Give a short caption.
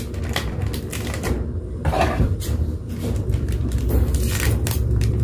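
Chicken necks cooking in oil and a little water in a wok, crackling and popping irregularly over a steady low hum.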